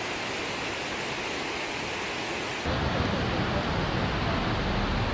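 Steady outdoor ambient noise, an even hiss with no distinct events. About halfway through, the sound cuts to a louder noise with more low rumble in it.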